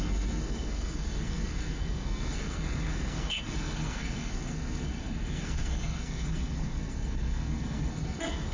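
Steady low rumble of engine and road noise from a vehicle driving through town traffic, with short horn toots from the traffic about three seconds in and again near the end.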